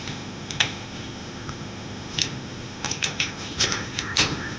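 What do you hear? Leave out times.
Small clicks and snaps from the jointed parts of a transforming robot toy as it is folded into a jet plane by hand, coming at irregular intervals with quiet gaps between.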